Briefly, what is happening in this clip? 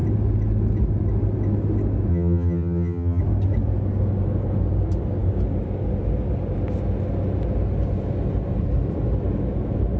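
Steady road and engine noise inside a car's cabin while cruising on an asphalt highway, a continuous low drone with no sudden events.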